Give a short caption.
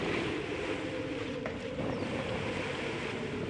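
Water and wind on an open river, heard from a boat.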